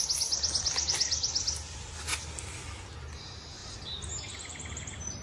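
Wild birdsong: a rapid, high trill that stops about one and a half seconds in, then a shorter, higher trill near the end, over a steady low outdoor rumble.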